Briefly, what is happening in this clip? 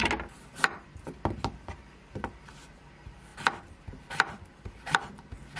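Kitchen food-prep sounds.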